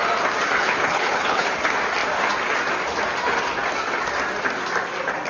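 Audience applauding, the clapping gradually dying away.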